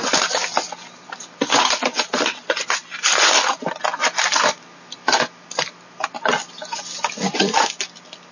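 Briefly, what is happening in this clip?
A sealed box of hockey cards being opened and unpacked: crinkling wrapper, cardboard and foil packs handled, with irregular clicks and rustles throughout.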